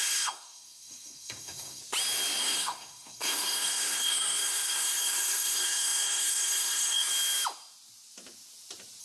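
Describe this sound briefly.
Pneumatic air ratchet running as it backs out 13 mm bolts.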